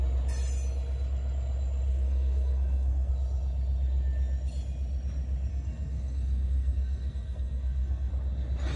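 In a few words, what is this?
train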